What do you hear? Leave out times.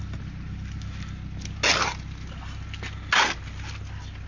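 A spade chopping and digging into wet turf and mud.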